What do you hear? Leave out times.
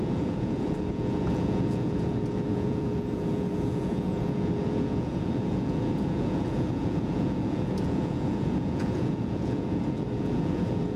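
Airbus A320-200 cabin noise in cruise: a loud, steady rumble of engines and airflow heard from a window seat over the wing.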